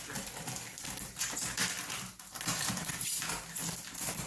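Scissors cutting and scraping along the plastic packing tape on the seam of a cardboard box, giving an irregular run of short scratching, crackling strokes.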